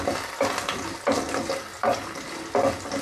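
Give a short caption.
Sliced garlic and ginger frying in hot oil in a non-stick kadai.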